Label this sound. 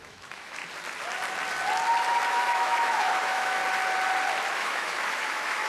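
audience applause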